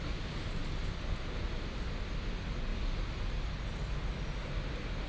Xiping Rd., Douliu City, Yunl 斗六市 - The train runs through
Next to the railway
Yunlin County, Taiwan, 3 March 2017